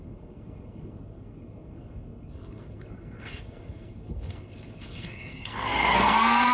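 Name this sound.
blower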